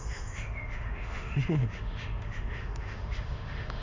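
Mallards on a grass course: a brief low quack with falling pitch about one and a half seconds in, over small birds chirping in the background and a steady low outdoor rumble.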